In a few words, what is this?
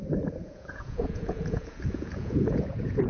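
water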